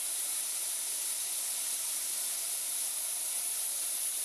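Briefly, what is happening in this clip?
High-speed milling spindle on an industrial robot arm running steadily as it machines a block, a high steady whine over a wide hiss.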